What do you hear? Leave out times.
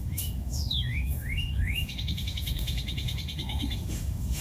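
A songbird singing faintly: a few quick falling whistled notes.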